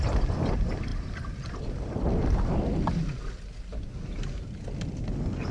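Wind buffeting the camera microphone over the rumble of a Specialized Turbo Levo e-mountain bike's tyres rolling down a leaf-covered dirt trail, with scattered clicks and rattles.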